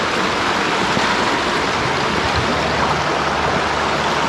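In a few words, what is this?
stream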